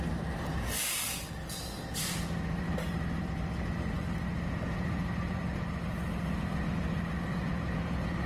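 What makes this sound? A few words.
locomotive engine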